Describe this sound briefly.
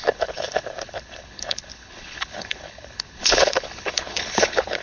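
A leafy tree branch knocking and scraping against wet river rocks as it is worked down into a hole between them, in irregular clattering bursts with rustling leaves.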